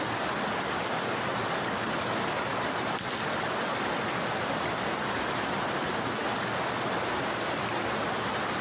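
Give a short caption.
Steady rushing of a mountain stream running over rocks.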